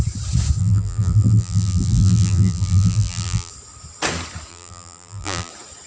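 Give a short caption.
Wind gusting on the phone's microphone as a low rumble, over a steady high insect drone from the forest.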